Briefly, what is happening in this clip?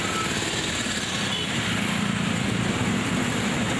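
Road traffic from a convoy of small trucks moving on a city road: steady engine and road noise.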